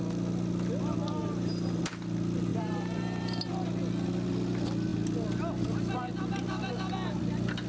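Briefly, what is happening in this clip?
Portable fire pump's engine running steadily at a constant speed.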